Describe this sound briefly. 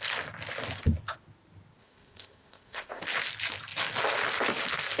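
A cat biting, clutching and kicking a plush fish kicker toy.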